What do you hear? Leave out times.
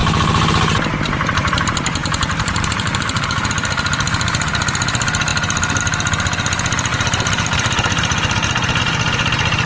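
Single-cylinder diesel engine of a two-wheel hand tractor running steadily while it ploughs.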